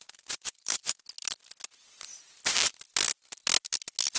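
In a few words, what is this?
power drill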